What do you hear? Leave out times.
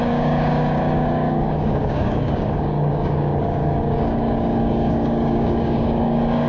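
A car engine pulling at full throttle during a roll race, its pitch climbing through the gears with a short dip at each upshift. It settles to a lower, steady note while cruising.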